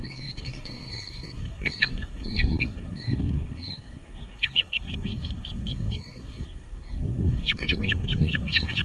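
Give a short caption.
Ospreys calling at the nest: bouts of rapid, high whistled chirps, excited calling as the mate lands on the nest. Low rumbling thumps come between the calls.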